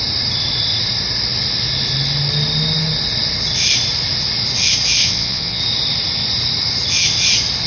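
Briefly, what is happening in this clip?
Night insect chorus: a steady high-pitched trill.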